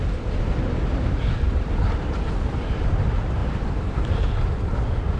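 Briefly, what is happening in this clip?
Wind buffeting an action camera's microphone while skiing downhill, a steady low buffeting, with the hiss of skis sliding over snow.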